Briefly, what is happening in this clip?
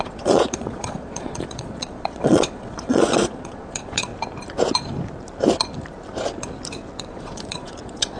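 Close-up eating sounds: a person slurping saucy noodles several times, with wet chewing and chopsticks clicking against a ceramic bowl.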